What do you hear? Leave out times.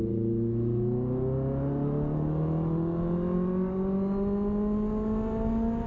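Big-bike motorcycle engine running under way.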